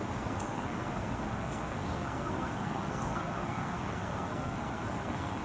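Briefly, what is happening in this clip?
Scattered short, high bird chirps from a dawn chorus over a steady background hum, with a distant siren slowly wailing up and down.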